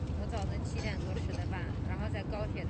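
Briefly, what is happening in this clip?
Loud steady rumble and roar of a passenger jet's engines heard from inside the cabin.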